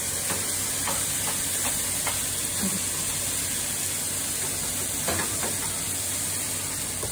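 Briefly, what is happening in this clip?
Turkey sizzling as it browns in a frying pan, with a few light scrapes and taps of a spatula stirring it.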